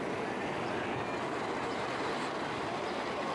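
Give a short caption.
Gentle surf washing in at the shoreline: a steady hiss of water.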